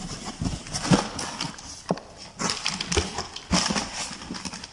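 Irregular knocks, taps and light scrapes of a cardboard shoebox being handled and opened.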